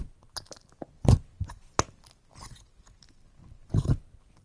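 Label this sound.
slime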